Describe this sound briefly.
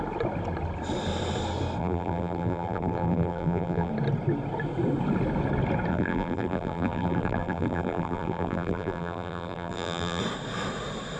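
Underwater sound of scuba diving.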